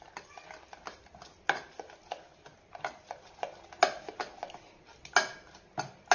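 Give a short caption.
Steel ladle stirring thick rice batter and jaggery syrup in a stainless steel pot, knocking and scraping against the pot's sides in irregular clinks.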